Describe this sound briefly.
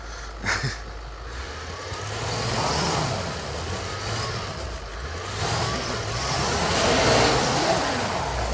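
Toyota Land Cruiser 200 stuck in snow and mud, its engine revving up and down in several long surges while the wheels spin without grip, churning the snow.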